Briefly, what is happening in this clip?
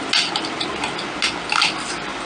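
Scattered light clicks, clinks and knocks of hard plastic and metal power tools being handled and set down on a tiled floor, about a dozen separate sounds.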